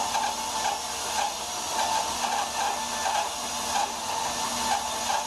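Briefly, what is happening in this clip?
Bandsaw with a half-inch, 4-teeth-per-inch Timber Wolf blade resawing a thick block of wood: steady motor and blade noise with the rasp of the cut. It is a slow cut, with the blade smoking in the wood.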